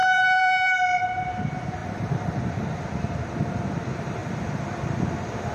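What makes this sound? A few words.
train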